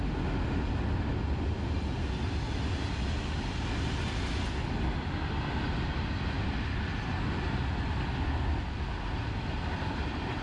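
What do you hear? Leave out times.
Freight train of open wagons, hauled by two coupled Indian Railways electric locomotives, passing close by.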